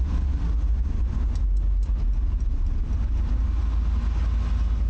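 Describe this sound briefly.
Ford pickup's 351M V8 heard from inside the cab while driving, a steady low rumble.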